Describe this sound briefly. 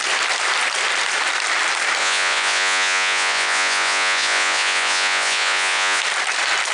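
Theatre audience applauding steadily, a dense wash of many hands clapping.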